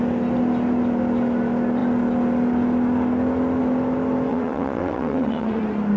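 Outboard motor running steadily with the boat held at the dock, its pitch dropping about five seconds in as it is throttled back.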